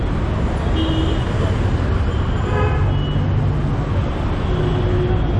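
Busy city road traffic: a steady rumble of engines and tyres, with short horn toots about half a second in and again around two and a half seconds in.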